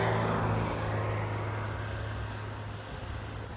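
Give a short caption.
A motor vehicle passing.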